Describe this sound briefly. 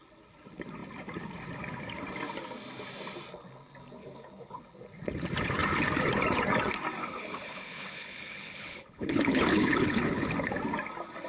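Scuba diver breathing through a regulator underwater.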